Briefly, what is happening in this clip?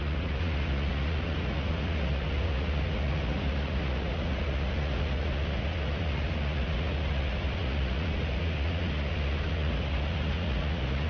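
Light aircraft in cruising flight: a steady piston-engine and propeller drone under heavy wind rush on an outside wing-mounted microphone, unchanging throughout.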